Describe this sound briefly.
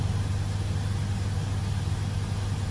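A steady low hum with a faint even hiss, unchanging throughout.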